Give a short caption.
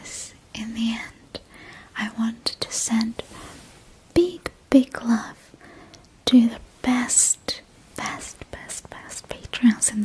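A woman whispering close to a microphone, her soft breathy syllables broken by brief half-voiced sounds and small sharp clicks.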